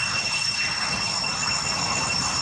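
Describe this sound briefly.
Insects trilling in a steady, unbroken high-pitched drone, faint, with a light background hiss.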